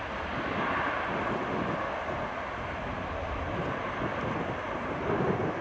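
Boeing 737-700's twin CFM56-7B jet engines running at high power as the airliner rolls away down the runway: a steady, dense jet noise that eases slightly near the end.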